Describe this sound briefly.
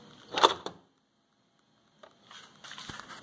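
Scattered clicks, knocks and rattles of hands working a Mk4 VW Golf/Jetta's hood release and hood latch, ending in a quick run of rapid clicking.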